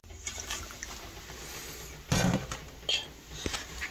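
Soy sauce being poured over raw chicken pieces in a stainless-steel bowl: a steady faint pouring hiss, then a single loud knock a little after two seconds in, followed by a few light clicks.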